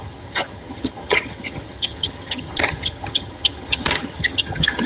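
A horse being ridden at a walk in a dirt round pen: faint, irregular sharp clicks and taps of hoof falls and tack, the two loudest about three and four seconds in.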